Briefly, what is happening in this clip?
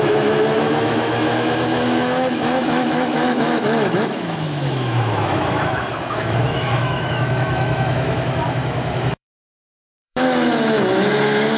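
A modified turbo-diesel pickup pulling a sled at full throttle.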